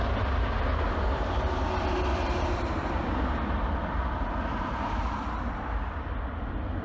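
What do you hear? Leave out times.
Airbus A330-300 with two General Electric CF6-80E1 turbofans at takeoff power.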